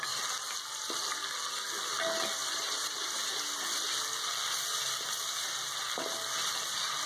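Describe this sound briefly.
Sliced onions and ginger-garlic paste sizzling steadily in hot oil in a metal pot, stirred with a wooden spatula that scrapes and knocks against the pot now and then.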